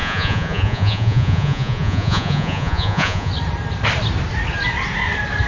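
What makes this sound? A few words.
rooster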